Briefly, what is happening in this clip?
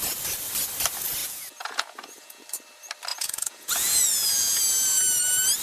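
Handheld electric router running at high speed, its whine dipping in pitch and recovering again and again as the bit bites into the wood while cutting an edge profile. The sound drops away briefly a few times.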